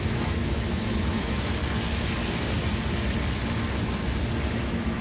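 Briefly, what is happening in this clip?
A hot pan sizzling and bubbling steadily after a cup of water has gone in with the vegetables and oil, over a steady low hum.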